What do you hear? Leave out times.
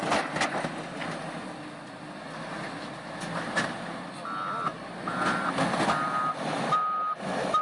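Doosan wheel loader's diesel engine running under load while it dumps compost into a trailer, with occasional knocks.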